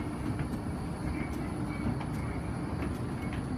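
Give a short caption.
Steady low mechanical rumble of a moving escalator mixed with the background hum of a large terminal hall, with a few faint ticks.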